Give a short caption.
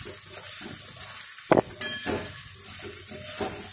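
Onions, dried red chillies and turmeric sizzling in hot oil in a steel kadai while a metal spatula stirs and scrapes them against the pan.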